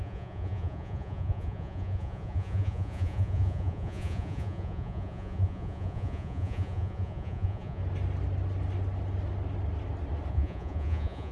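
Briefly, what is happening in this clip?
Interior noise of a Volvo B8RLE city bus under way: its Volvo D8K six-cylinder diesel and ZF EcoLife automatic drivetrain give a steady low drone, heard inside the cabin near the rear.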